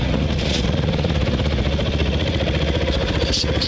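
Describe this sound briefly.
Dirt bike engine revving up and down continuously as it is ridden along a rough trail, loud throughout, with a few sharp clicks along the way.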